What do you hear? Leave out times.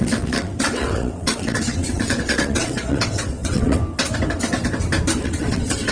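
Metal spatulas chopping and scraping on the cold stainless steel plate of a rolled-ice-cream freezer, rapid irregular clacks as the Oreo and cheesecake pieces are chopped into the freezing ice cream base, over a steady low hum.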